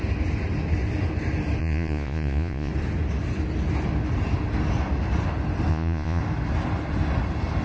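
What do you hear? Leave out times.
Norfolk Southern intermodal freight train of double-stack container cars passing, a steady low rumble that carries on without a break.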